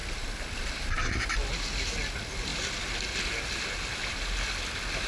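River current rushing and lapping along a drift boat's hull, with a short splash about a second in.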